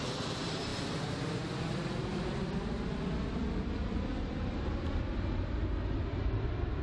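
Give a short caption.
Four-engined jet airliner climbing away under engine power.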